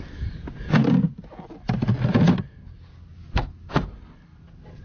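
Gear being handled and shifted inside a bass boat's storage compartment, then two sharp knocks of the compartment hatch about half a second apart.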